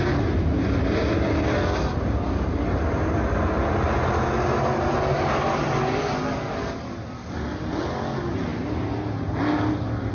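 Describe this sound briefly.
A pack of dirt-track modified race cars running together, their V8 engines revving up in pitch as they accelerate.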